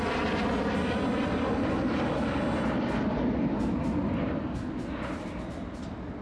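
Fighter jet's engines roaring loudly as it passes, the noise fading away over the last couple of seconds.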